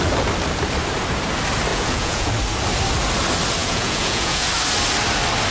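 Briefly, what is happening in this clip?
Floodwater from a burst wooden dam surging down a rocky gorge: a loud, steady roar of rushing water.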